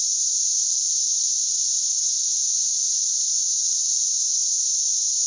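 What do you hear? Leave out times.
Loud, steady chorus of periodical cicadas, a continuous high-pitched hiss-like drone that holds without a break or change. The filmed females are silent; the calling comes from the males around them.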